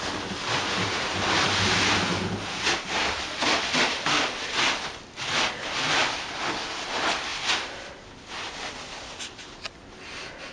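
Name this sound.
foam beads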